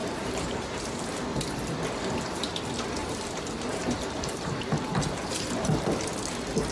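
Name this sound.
water tap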